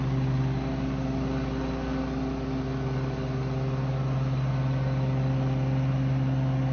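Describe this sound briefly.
Toro Grandstand 48-inch stand-on mower's engine running steadily at mowing speed while it cuts grass.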